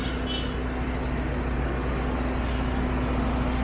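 Steady low rumble of city traffic, with a constant engine-like hum.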